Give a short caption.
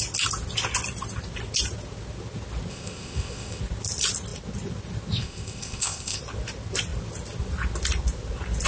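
Close-miked eating of a pepperoni pizza slice: bites and chewing heard as irregular wet mouth clicks and crackles.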